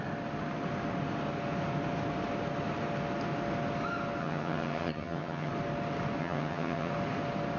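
Steady whooshing hum of the electric blowers that keep the inflatable bounce houses and slide inflated, with two steady hum tones through it. A brief faint high rising squeal comes just after the start and again about halfway.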